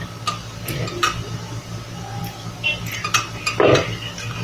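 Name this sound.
clicks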